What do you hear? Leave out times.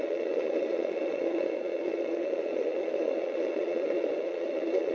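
Electric home flour mill (atta chakki) running steadily, grinding wheat grain into flour.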